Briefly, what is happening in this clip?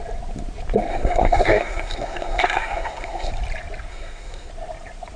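Muffled underwater water sound: water swishing and gurgling around the submerged camera.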